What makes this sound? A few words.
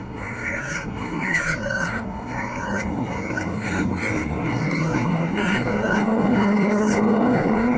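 gull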